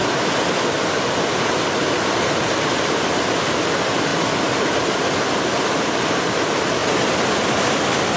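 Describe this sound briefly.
Fast mountain river rushing over rapids.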